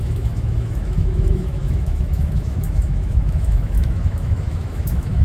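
Rain falling on leaves, with scattered drop ticks over a steady low rumble.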